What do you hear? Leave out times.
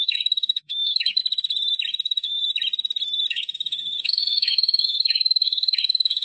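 Prinias (prenjak), male and female, calling.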